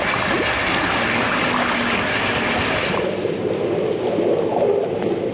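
Sea water churning and splashing at the surface. About three seconds in it gives way to a duller, muffled underwater sound.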